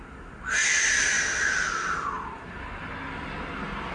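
A person breathing out audibly in one long exhale. It starts suddenly under a second in, then falls in pitch and fades over about a second and a half.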